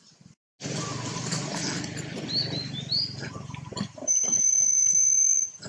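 A baby long-tailed macaque gives short rising squeaks, then one long, high-pitched, steady scream about four seconds in that lasts about a second and a half and is the loudest sound. A rough hiss of background noise runs under it from about a second in.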